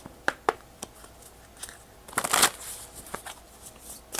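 A deck of oracle cards being shuffled and handled by hand: scattered soft card snaps and rustles, with a longer, louder rustle about two and a half seconds in.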